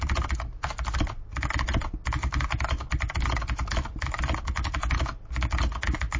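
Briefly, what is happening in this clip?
Fast, continuous typing on a budget 60% mechanical keyboard.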